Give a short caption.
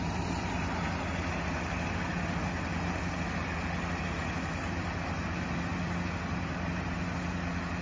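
Jaswant self-propelled combine harvester working a wheat crop, its diesel engine and threshing machinery running as a steady drone that fades slightly as it moves away.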